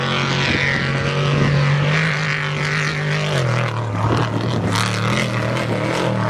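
Off-road race trophy truck's engine running hard as it passes close. The note holds and climbs slightly, drops about three and a half seconds in, then rises and falls in short surges as the truck runs over the whoops.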